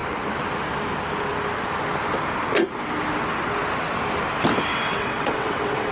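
The Mitsubishi Colt's fuel filler flap snapping shut with a sharp click about two and a half seconds in, then the clack of the rear door latch as the door is pulled open about two seconds later, over a steady background hiss.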